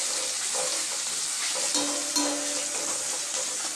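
Crushed garlic sizzling steadily in hot mustard oil in a steel kadai, with a few light scrapes and knocks of a metal spatula against the pan.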